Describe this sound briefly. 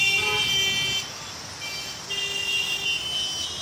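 Busy city road traffic running, with vehicle horns honking several times.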